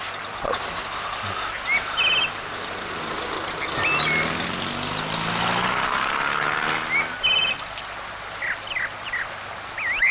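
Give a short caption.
Birds chirping and whistling, with short whistled glides and a couple of fast trills.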